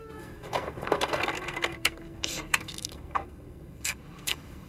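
Hard plastic toy figures clicking and tapping against a stone countertop as they are moved and set down, with a brief scuffling of plastic on stone about a second in.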